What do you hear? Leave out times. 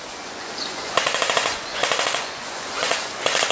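Airsoft rifles firing full-automatic bursts.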